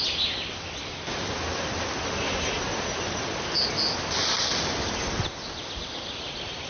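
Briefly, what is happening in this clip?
Countryside ambience.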